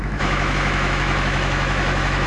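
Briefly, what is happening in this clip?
JCB backhoe loader's diesel engine running steadily under load while it digs and pushes earth, with a constant hiss of noise over the engine.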